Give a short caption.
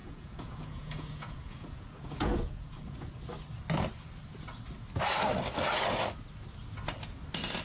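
Ratchet and socket clicking and clanking as the oil drain plug of the Porsche 911SC engine is loosened by hand, with scattered metal clinks and a few louder knocks and short rattles.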